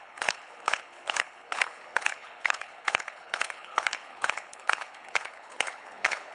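Audience clapping in unison, a steady beat of about two claps a second, over a crowd murmur.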